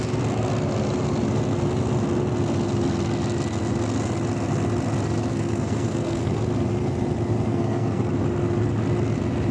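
Heavy diesel engine of a super stock pulling tractor running steadily at a constant speed, not revving, with a steady high whine over it.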